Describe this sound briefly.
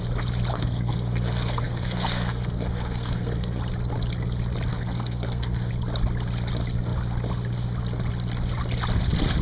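Steady low drone of a boat engine running, with water slapping against a kayak hull and wind on the microphone.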